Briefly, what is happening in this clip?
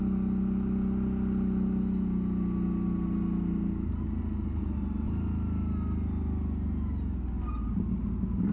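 ATV engine running at steady revs under way.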